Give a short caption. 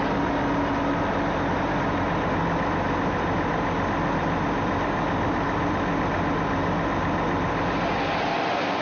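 Emergency vehicles idling: a steady engine drone with hiss. It changes abruptly a few times, as the sound cuts between shots.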